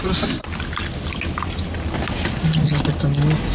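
Low steady rumble of a dust storm heard from inside a vehicle, with irregular sharp ticks of blown sand and grit striking it. A muffled voice is heard briefly at the start and again around two and a half seconds in.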